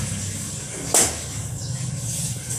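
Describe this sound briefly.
Motor scooter engine running steadily indoors.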